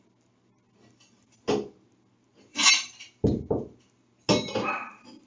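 Stainless steel grab bar clinking and knocking against ceramic wall tile as it is moved and held in place: a few separate clinks, the loudest about two and a half seconds in.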